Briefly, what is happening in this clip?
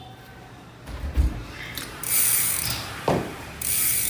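Bicycle rear hub's freehub ratchet clicking fast as the wheel spins, in two long runs.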